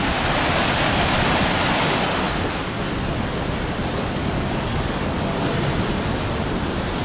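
Ocean surf washing in steadily, with wind buffeting the microphone; the surf swells louder about a second in.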